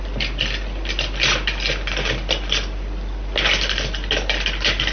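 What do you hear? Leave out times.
Small objects clicking and clinking together inside a black zippered pouch as hands rummage through it, with rustling of the pouch.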